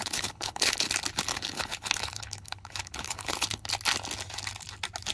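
Foil wrapper of a 1994 Classic 4 Sport trading-card pack crinkling and tearing as it is pulled open by hand: an irregular run of crackles.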